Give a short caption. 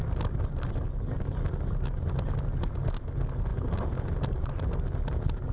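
Car engine and road noise.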